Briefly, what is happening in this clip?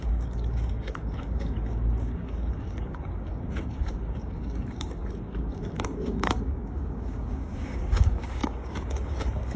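Bull terrier chewing and tearing at a whole raw chicken: irregular wet crunches and clicks, a few louder than the rest.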